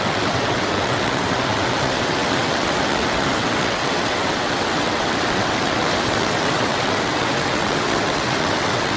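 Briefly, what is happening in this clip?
Steady rushing of whitewater rapids on the Potomac River.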